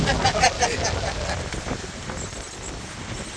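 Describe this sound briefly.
Strong wind buffeting the microphone in gusts, with people talking in the background.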